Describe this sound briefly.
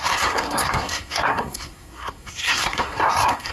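Pages of a hardcover picture book being turned by hand: several soft paper rustles and slides, the stiff endpapers among them.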